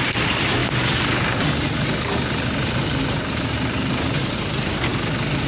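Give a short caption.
John Deere combine harvester running steadily while being driven, with a few sharp clicks and knocks in the running noise.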